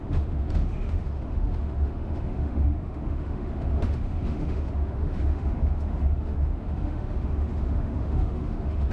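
Motorhome driving at a steady town-road speed, heard from inside the cab: a steady low rumble of engine and road noise, with a few light rattles.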